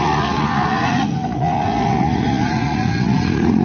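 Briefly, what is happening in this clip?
Several enduro dirt-bike engines revving as riders accelerate through the turns, their pitch climbing and dropping again and again with the throttle.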